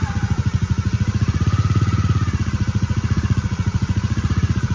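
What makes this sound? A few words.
motorcycle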